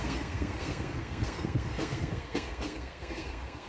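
Passenger train running along the track, heard from aboard: a steady rumble with irregular clicks of the wheels over the rails, the sharpest a little under two seconds in.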